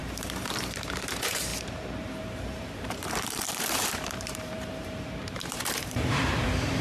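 Foil-lined snack bags crinkling as they are handled: a few sharp crackles, then a longer burst of crinkling about three seconds in as a bag is pulled off the shelf, and more crackles as the bags go into a plastic shopping basket.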